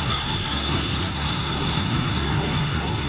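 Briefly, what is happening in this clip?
Scroll saw running, its reciprocating blade cutting a curve through a thick red oak blank.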